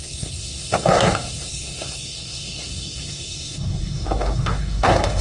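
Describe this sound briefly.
Metal hand tools clinking and clanking in a few sharp knocks during motorbike repair work, over a steady high hiss of insects.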